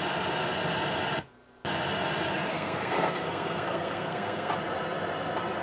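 Steady white-noise hiss from a 24-bit linear feedback shift register pseudo-random number generator, its output played through a stereo. The hiss cuts out briefly about one and a half seconds in.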